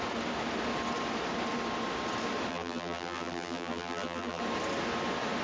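Steady hum and hiss of a Shinkansen train standing at the platform with its air-conditioning and onboard equipment running, with a faint high tick about once a second.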